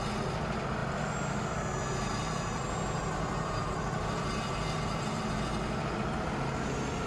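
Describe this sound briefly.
Wood-Mizer LT35 sawmill's engine running steadily, with no cut being made.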